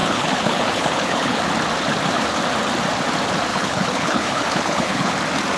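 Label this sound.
stream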